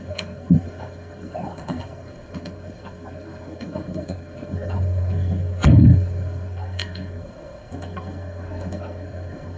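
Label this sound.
room tone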